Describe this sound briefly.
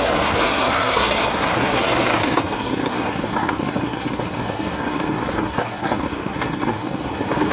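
Speeco 212cc single-cylinder four-stroke engine on a go-kart running during a test drive.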